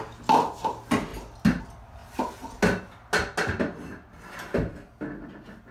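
About a dozen irregular knocks and clatters as a long spirit level and hand tools are handled and set down on a bare wooden subfloor.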